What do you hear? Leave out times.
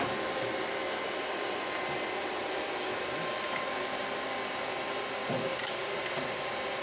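Steady machine hum with several steady tones.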